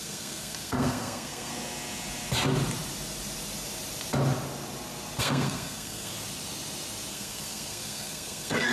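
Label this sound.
punch press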